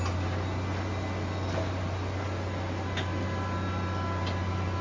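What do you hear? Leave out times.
Track-laying machine's engine running with a steady low hum, with a few faint metallic clicks.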